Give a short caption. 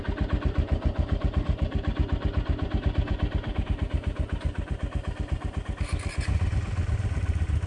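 Royal Enfield Himalayan 411's single-cylinder engine running at low revs with an even, rapid beat as the bike is ridden slowly over a dirt track.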